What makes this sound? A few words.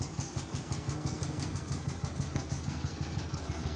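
tractor engine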